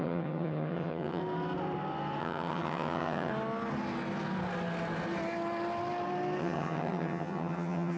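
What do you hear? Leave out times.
Peugeot 9X8 hypercar's twin-turbo V6 racing hard, its pitch climbing again and again through upshifts.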